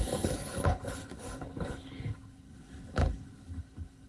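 Cardboard packaging being handled as the box lid is lifted: soft rubbing and sliding of card, with a sharp tap about a second in and a louder knock a little after three seconds.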